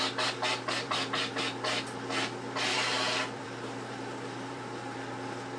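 Air blown through a trumpet without buzzing the lips, tongued into a quick, even series of about a dozen short puffs of hiss and then one longer breath, while the valves are fingered: a simple tune played as air sounds.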